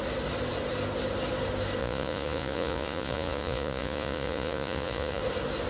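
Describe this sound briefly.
Probat Probatone P12 Series 2 drum coffee roaster running steadily during a roast, a constant mechanical hum with a fine rapid flutter low down.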